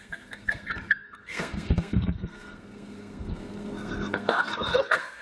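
A young woman giggling and laughing in short bursts while handling crinkly plastic packaging, with rustling and handling clicks throughout.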